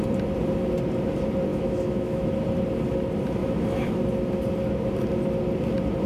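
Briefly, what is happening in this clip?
Cabin noise inside an Airbus A321-200 taxiing after landing: a steady drone from the engines at idle and the cabin air, with two steady hum tones, and a few faint clicks.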